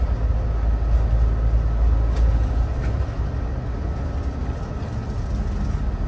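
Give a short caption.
Mitsubishi Fuso Aero Ace bus heard from inside the cabin while driving: a steady low engine and road rumble.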